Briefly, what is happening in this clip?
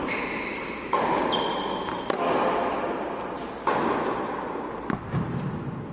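Tennis rally on an indoor hard court.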